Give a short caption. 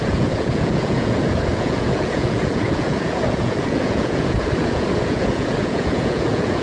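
Steady seashore ambience: surf washing over the tidal flat mixed with wind buffeting the microphone, an even rushing noise with no distinct events.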